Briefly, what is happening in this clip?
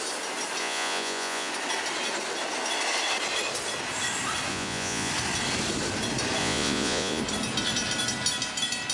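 Grade crossing bell ringing steadily while an approaching diesel locomotive sounds its horn: a long blast, a short one.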